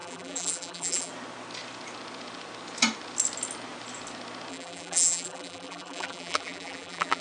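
Steady hum and hiss of a running aquarium filter, with scattered sharp clicks and light clinks. The loudest click comes a little under three seconds in, and a quick cluster of clicks comes near the end.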